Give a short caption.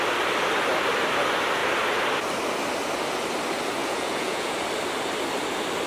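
Steady rush of river water flowing over a stony riverbed, its tone shifting abruptly a few times between takes.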